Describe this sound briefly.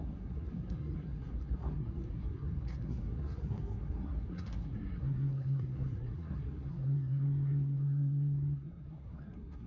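Boeing 737-800 cabin noise while taxiing: a steady low rumble from the jet engines at taxi power.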